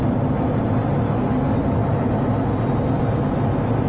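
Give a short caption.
Steady cockpit noise of an F-16 fighter in flight, a continuous dense drone of jet engine and airflow past the canopy.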